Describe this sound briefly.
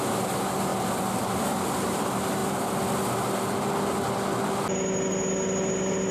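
Corn combine harvester engine and machinery running steadily at working speed.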